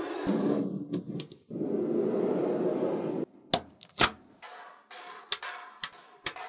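Magnetic metal balls grinding and scraping against one another and the table as a ball strip is split and moved. About three and a half seconds in, this gives way to a series of sharp clicks as balls snap together.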